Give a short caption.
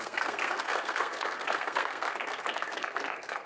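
Audience applauding.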